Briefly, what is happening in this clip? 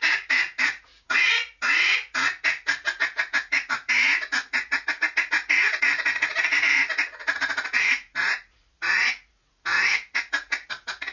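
Cadence duck call blown as a mallard hen in a hunting calling sequence: hail call, greeting, landing and comeback quacks and feeding calls.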